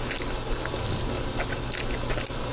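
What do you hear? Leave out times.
A person eating noodles: chewing and slurping them in, with many short clicking mouth sounds scattered throughout.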